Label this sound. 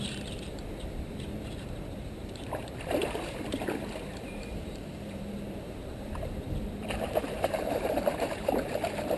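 fish splashing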